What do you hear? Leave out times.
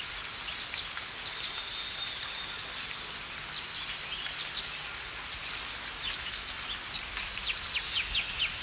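Forest birdsong: several birds chirping and trilling in short phrases, over a faint steady high tone.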